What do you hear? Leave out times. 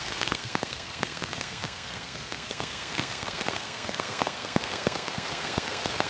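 Steady rain falling, with many separate drops striking close by over an even hiss.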